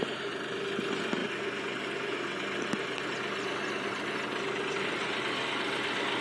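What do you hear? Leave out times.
John Deere 5103S tractor's diesel engine running steadily under load while it pulls a cultivator through the soil, with a few sharp clicks early on. It grows louder as the tractor comes closer.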